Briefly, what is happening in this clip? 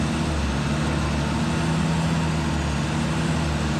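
Off-road 4x4's engine running steadily under load as the vehicle is winched up through deep mud.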